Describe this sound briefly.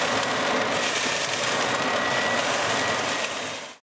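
Stihl corded electric blower-vac in vacuum mode running steadily with a high fan whine, sucking up and shredding dry leaves and litter into its collection bag.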